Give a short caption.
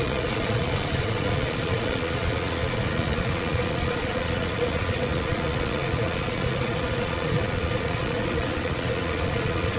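A machine running steadily: a constant hum with a high whine on top, unchanging throughout.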